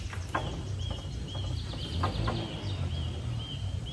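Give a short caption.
Outdoor ambience: scattered bird chirps over a low steady rumble.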